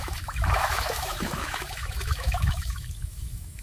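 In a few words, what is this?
water splashing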